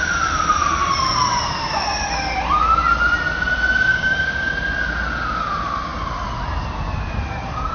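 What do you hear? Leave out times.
An emergency vehicle's siren wailing.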